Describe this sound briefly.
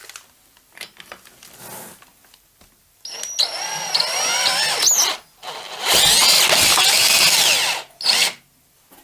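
DeWalt cordless drill slowly cranking a Kohler K321 engine backwards by its flywheel nut, which defeats the automatic compression release so the engine builds compression.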